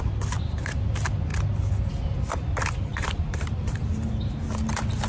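Tarot deck being shuffled by hand: irregular sharp card snaps and taps, a few a second, the sharpest about halfway and near the end, over a low steady outdoor rumble.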